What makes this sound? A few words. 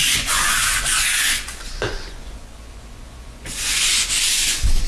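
lint roller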